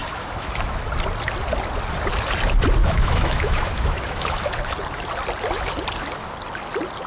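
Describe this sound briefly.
Steady running-water noise, like a stream or bubbling water.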